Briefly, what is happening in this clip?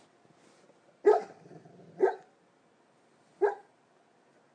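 A black Labrador barking in its sleep.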